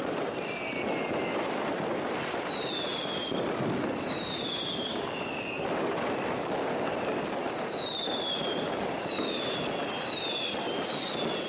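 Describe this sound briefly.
Fireworks going off in a dense, unbroken barrage of bangs and crackles.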